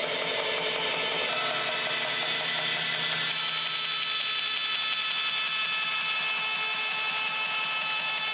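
Bandsaw running and cutting lengthwise through a leather work boot, a steady whir with blade hiss. The sound changes suddenly near the end.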